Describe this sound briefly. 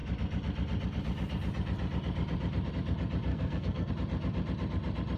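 A sailboat's inboard auxiliary engine running steadily with an even, rapid chug, the boat motoring slowly.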